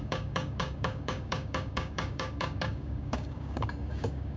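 A small hammer striking a steel knife-handle band clamped in a vise, bending its tab over. About four light, ringing metallic strikes a second for roughly three and a half seconds, then a few scattered taps.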